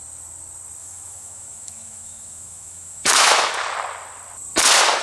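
Two shots from a Ruger LCR .22 Long Rifle revolver, about a second and a half apart, each sharp crack trailing off in an echo, with crickets chirping steadily underneath.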